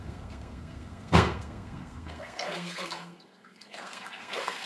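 Bath water splashing and sloshing in a bathtub as a wet Siberian husky puppy is washed by hand, in two short spells in the second half. Before that, a steady outdoor background with one sharp, loud knock a little under one and a half seconds in.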